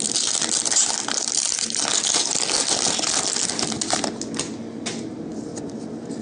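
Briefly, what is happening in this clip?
Foil wrapper of a hockey card pack being torn open and crinkled by hand.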